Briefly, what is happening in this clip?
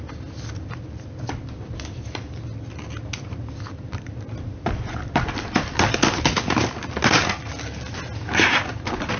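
Foil-wrapped trading-card packs rustling as they are pulled from their cardboard hobby box.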